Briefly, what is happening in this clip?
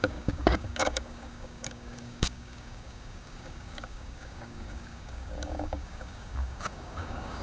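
A few faint, sharp clicks and taps over a low steady rumble.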